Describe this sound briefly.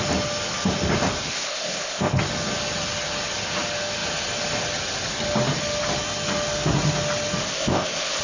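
Duct-cleaning equipment running inside a sheet-metal air duct: a loud, steady rush of air with a faint steady whine, and irregular knocks and taps as the hose strikes the duct walls.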